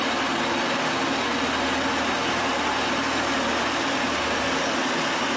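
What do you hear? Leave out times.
TransPennine Express diesel multiple units running through the station. First a unit rumbles along the platform with wheel-on-rail noise.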